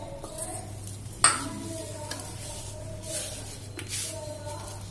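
Hand rubbing powdered jaggery into crumbly pearl-millet dough on a steel plate, with soft rustling swishes. A steel tumbler knocks once against the plate about one and a half seconds in.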